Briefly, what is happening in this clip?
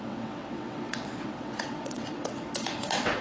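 A few light clicks and clinks of glass.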